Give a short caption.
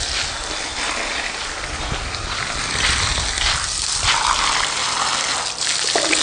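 Water spraying from a hose and splashing, a steady hiss broken by irregular splatters, as an elephant takes the water into its mouth.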